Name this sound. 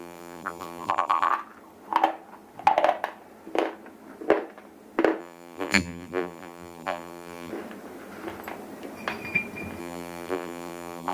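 chewing crunch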